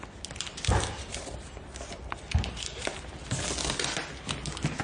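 Plastic shrink wrap on a cardboard trimmer box crinkling and tearing as it is picked at and peeled off by hand, in irregular crackles. A dull knock about a second in and another near the middle as the box is handled.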